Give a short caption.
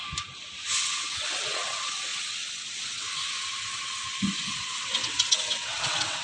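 Steady hiss in the background.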